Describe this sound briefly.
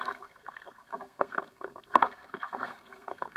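Choppy water lapping and slapping against a kayak's hull as it moves along, a dense, irregular run of sharp splashy slaps.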